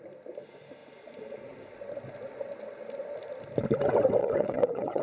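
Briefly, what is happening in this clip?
A scuba diver breathing through a regulator, heard underwater.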